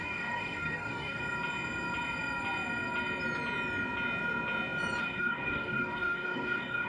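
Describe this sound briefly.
Railroad grade-crossing warning bells ringing steadily as a train runs through the crossing.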